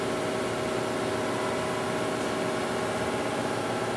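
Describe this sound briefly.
Haas HL-4 CNC turning centre running.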